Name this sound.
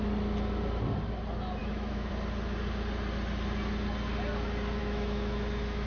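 garbage truck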